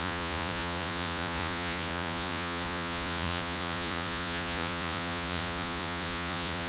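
Heavy rain falling steadily, an even rushing hiss heard from under a covered walkway.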